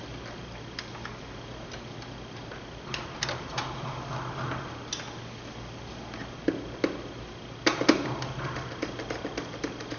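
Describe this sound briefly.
Scattered small clicks and taps of a screwdriver and wire ends on the screw terminals of a Schneider TeSys IEC contactor as it is being wired, irregular and coming in short clusters, over a faint steady hum.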